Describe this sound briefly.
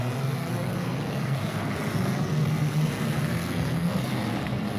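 Several compact demolition derby cars' engines revving hard together, their pitches rising and falling over a steady low drone.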